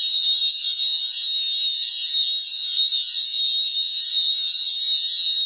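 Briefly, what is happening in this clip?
Emergency Alert System attention tone from a monthly test.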